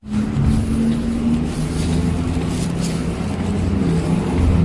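After a brief cut near the start, a motor vehicle engine runs steadily close by, a low even hum over street noise.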